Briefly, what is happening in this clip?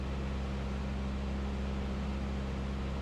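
Cessna light aircraft's piston engine and propeller running at steady power, a constant drone heard from inside the cabin.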